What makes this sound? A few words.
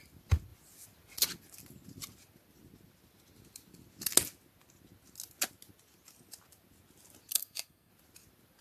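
kindling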